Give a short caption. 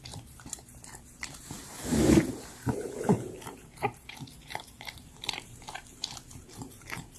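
A Border Terrier lapping yogurt from a small bowl: a long run of quick, irregular wet licking and smacking clicks.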